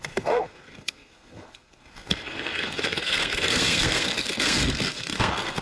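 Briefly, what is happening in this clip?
A hunting dog barks a few times.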